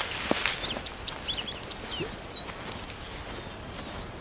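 Bush ambience: an insect's steady, high, pulsing trill, with a bird's short swooping whistle a couple of times and scattered quick chirps.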